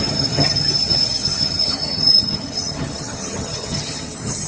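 Steel wheels of a passenger express train squealing against the rails over the running noise: a steady high-pitched squeal, with a higher squeal taking over about halfway through.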